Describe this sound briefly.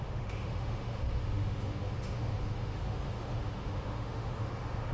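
Alstom Metropolis metro train running slowly as it brakes almost to a stop at the platform: a steady low rumble with a few light clicks.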